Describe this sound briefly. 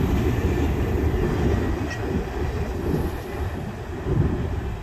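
Double-stack intermodal freight train's last well cars rolling away on the rails, a steady wheel rumble that slowly fades as the train recedes.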